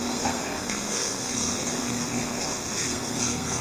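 Steady background hiss with a low, even hum underneath, and no distinct event standing out.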